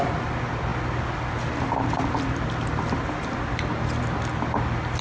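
A spoon knocks once sharply against a bowl, then gives soft scrapes and a few light taps as chunks of canned albacore tuna are stirred and broken up with seasoning and lime juice, over a low steady hum.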